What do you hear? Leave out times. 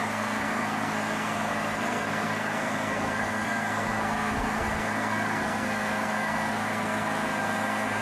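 Engine of a motorboat running steadily under way, with a constant hum and water noise.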